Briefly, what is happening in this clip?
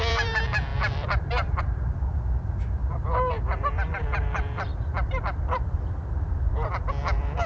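Canada geese honking in rapid runs of calls.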